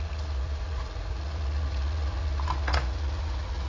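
A steady low hum under a few light taps of a kitchen knife cutting tempe on a plastic cutting board, then a short clatter about three seconds in as the knife is put down on the board.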